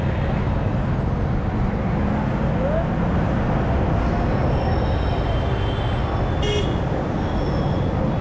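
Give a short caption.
Steady road and traffic noise from riding a motorcycle slowly through busy city traffic, with vehicle horns honking several times.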